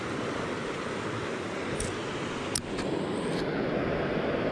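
Steady rush of a small stream's flowing water, with a few brief sharp clicks about two and three seconds in.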